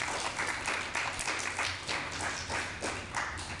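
Church congregation applauding: many hands clapping in a dense, even patter that thins out near the end.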